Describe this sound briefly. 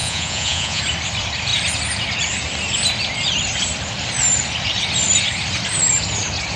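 A large flock of birds calling from bare trees: many short chirps and trills overlapping without a break, over a low steady rumble.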